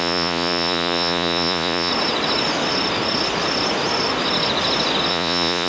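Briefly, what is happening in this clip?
Steady rushing of a mountain river over its rapids, with a high-pitched chirp repeating at an even rhythm over it.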